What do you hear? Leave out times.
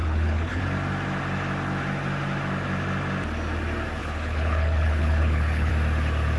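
Manitou Maniscopic SLT 415 telehandler's diesel engine running while the hydraulic boom is raised.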